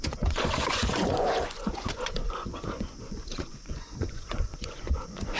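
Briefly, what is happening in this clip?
Irregular knocks and clatter aboard a fishing boat.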